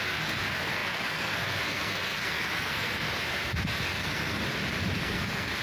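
Heavy rain falling steadily, a dense even hiss, with a brief low thump about three and a half seconds in.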